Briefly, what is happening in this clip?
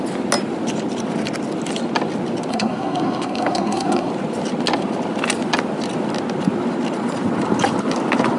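Scattered sharp clicks and clinks of a metal hand tool and small metal parts against the engine housing of a STIHL FS250 brush cutter as its cover is unscrewed and taken off.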